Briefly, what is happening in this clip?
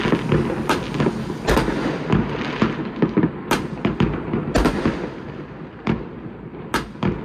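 Many fireworks going off across a city, a steady scatter of sharp bangs and crackling pops.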